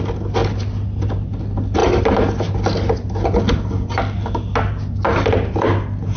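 Scattered light plastic clicks and rubbing as a brake-light bulb holder is handled and fitted back into a car's tail light housing, with a few louder clicks near the middle and end. A faint steady low hum runs underneath.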